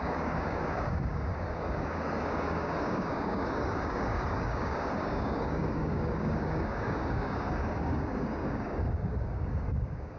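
Class 158 Sprinter diesel multiple unit running close past the platform: a steady, loud rushing of wheels and air, with wind buffeting the microphone. The sound changes abruptly about a second in and drops away briefly near the end.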